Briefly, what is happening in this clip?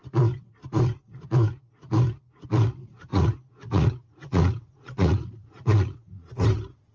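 Lion roaring: four long, deep roars that fall in pitch.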